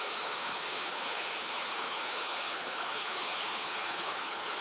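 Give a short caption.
Steady running noise of distant machinery, such as tractors and site equipment working a stadium's sand pitch.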